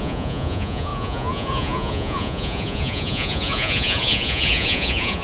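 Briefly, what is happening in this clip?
A large flock of birds flies overhead, with scattered single calls throughout.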